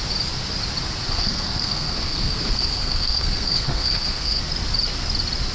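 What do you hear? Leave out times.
Insects droning steadily with a high, pulsing chirr, over a low rumble of wind on the microphone.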